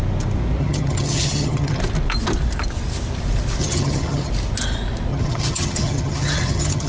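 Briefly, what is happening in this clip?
A vehicle's engine running low and steady as it moves slowly along a rough dirt trail, with scattered clicks and knocks, a few of them sharp.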